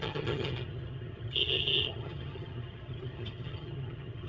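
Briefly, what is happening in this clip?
Excavator engine running heard from inside the cab.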